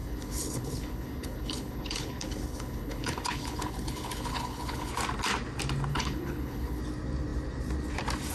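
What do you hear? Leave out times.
Handling noise as a MacBook Air M2 laptop is unboxed: rustling of its paper wrap and scattered light clicks and taps from hands and the laptop's aluminium body, with a few sharper knocks spread through.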